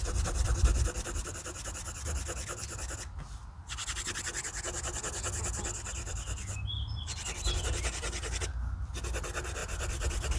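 Blue colored pencil shading on paper: rapid back-and-forth scratching strokes, broken by a few short pauses as the pencil lifts.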